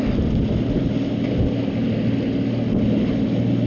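Evinrude E-TEC 135 High Output two-stroke outboard running steadily with the boat under way: a steady drone mixed with water rushing past the hull. A single sharp knock about three seconds in.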